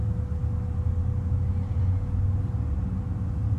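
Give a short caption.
Low, steady rumble of distant road traffic.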